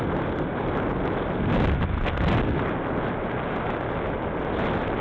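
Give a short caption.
Wind noise buffeting the microphone of a bicycle-mounted camera while riding, loud and steady.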